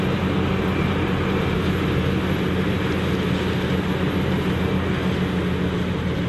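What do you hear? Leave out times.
John Deere 9500i self-propelled forage harvester running steadily with a low drone while chopping corn.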